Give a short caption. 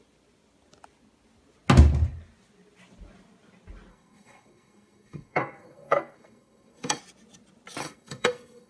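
Kitchenware being handled on a counter: a string of separate knocks and clinks of a plastic juice jug and ceramic mugs.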